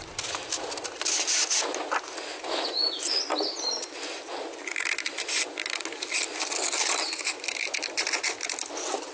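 Crinkling and rustling of a paper-and-plastic sandpaper pack being opened and handled, then scissors cutting through a sheet of 80-grit sandpaper, heard as a dense run of crackly scrapes and clicks.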